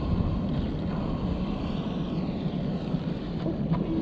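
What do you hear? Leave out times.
Electric radio-controlled boat running across shallow water.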